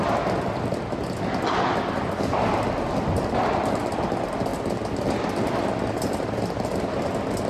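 A padel rally: the ball is struck by rackets and bounces, giving several sharp pops a second or so apart, the loudest about one and a half seconds in, over a steady low hum.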